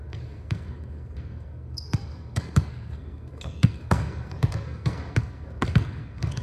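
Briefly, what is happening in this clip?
Volleyballs being spiked and bouncing on a hardwood gym floor: a string of sharp smacks and thuds, echoing in the large hall.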